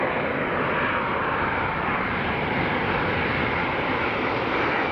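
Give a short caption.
Airbus A350 jet airliner touching down.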